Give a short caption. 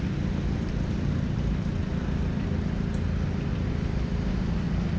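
City street traffic: cars and vans driving past.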